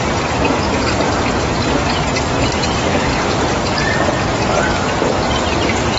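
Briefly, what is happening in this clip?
Steady, faint garden ambience with a soft water-like hiss and a few faint bird chirps.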